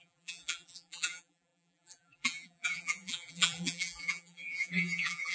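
Metal spoon stirring gelatin powder into water in a ceramic bowl, clinking and scraping against the sides in quick irregular clicks, with a short pause about one and a half seconds in.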